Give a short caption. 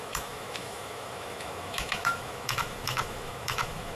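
Keystrokes on a computer keyboard: a few single clicks.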